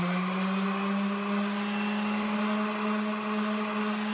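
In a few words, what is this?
orbital sander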